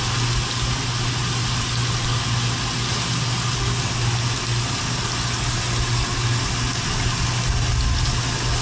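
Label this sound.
wind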